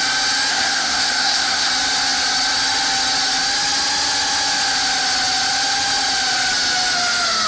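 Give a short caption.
FPV quadcopter's brushless motors and propellers whining steadily in flight, heard from the camera mounted on the drone.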